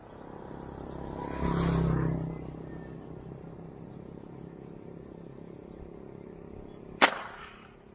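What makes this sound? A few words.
spear gun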